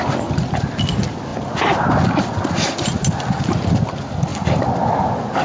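Soft, irregular thumps and rustling of footfalls on dry grass, with a few sharper clicks.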